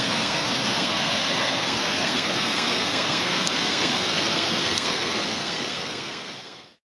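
Rain-swollen Horsepasture River in flood over its banks, its fast current and whitewater rushing steadily and loudly. The sound fades and cuts off near the end.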